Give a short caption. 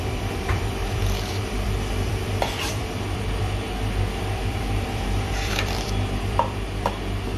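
Gelato batch freezer running with a steady hum while a metal spatula scrapes gelato out of its discharge chute, with scattered sharp clinks of metal on the steel chute and pan.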